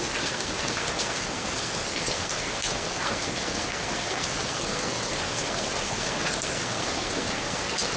Lithuania, Kulionys, rain outside
just raining outside villas
18 September 2010